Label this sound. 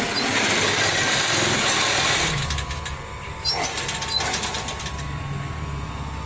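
sewing machine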